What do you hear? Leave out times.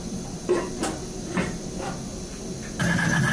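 Oil pouring from a plastic jug into a cooking pot.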